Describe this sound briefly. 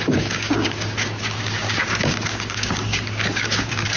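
Litter of 2.5-week-old Labrador puppies nursing: a steady run of wet suckling and smacking clicks with bodies shuffling against the plastic, and a few brief squeaks from the puppies.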